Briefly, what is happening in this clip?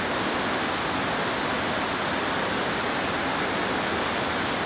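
Whitewater rapids rushing over and between granite boulders in a mountain stream at heavy flow: a steady, even rushing of water with no change in level.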